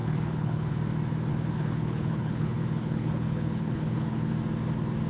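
1969 Plymouth Road Runner's V8 running steadily as the car cruises, heard from inside the cabin, with a low, even engine note and road noise.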